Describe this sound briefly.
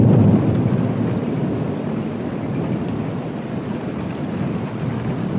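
Steady rain with rolling thunder.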